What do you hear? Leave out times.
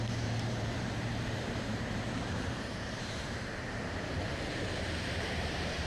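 Steady traffic noise from cars and buses driving on the Brooklyn Bridge roadway, with a steady low hum underneath.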